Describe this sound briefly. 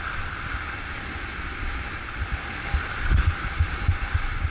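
Wind buffeting a body-worn camera's microphone during a ski descent, irregular low thumps coming in clusters, over a steady hiss of skis running on packed snow.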